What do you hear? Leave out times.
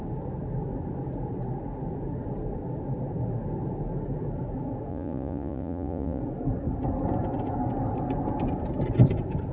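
Car driving along a road, heard from inside the cabin: a steady low drone of engine and tyre noise.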